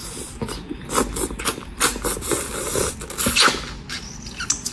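Close-up mouth sounds of eating a tiger prawn in sauce: sucking and slurping at the fingers, wet lip smacks and chewing, with a sharp loud smack about three and a half seconds in.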